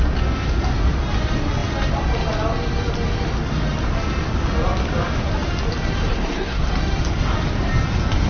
Poznan, Jana III Sobieskiego housing estate - in front of pizza place
recorded in front of pizza place. staff taking phone orders and serving customers. TV on. damp evening, rain drops falling from trees.
14 July, 21:44